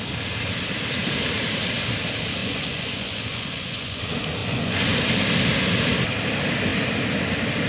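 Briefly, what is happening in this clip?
Lake Michigan surf.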